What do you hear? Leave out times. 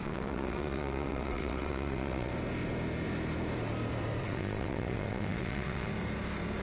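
Yamaha Ténéré 700's parallel-twin engine running under way, its pitch stepping up and down with throttle and gear changes, over a steady rush of wind and road noise.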